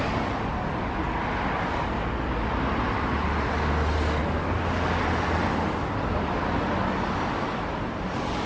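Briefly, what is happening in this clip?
Steady running noise of a moving vehicle heard from on board: a low rumble under a broad hiss, with occasional brief louder rattles.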